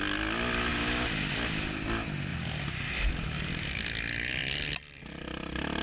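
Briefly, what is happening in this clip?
Motocross dirt bike engine revving hard, its pitch climbing and falling again and again through gear changes, with several short drops where the throttle is shut off for corners.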